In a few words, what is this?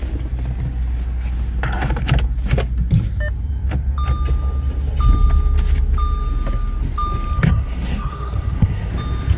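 car warning chime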